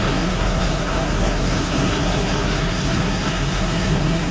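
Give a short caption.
A tour boat's engine running steadily under way.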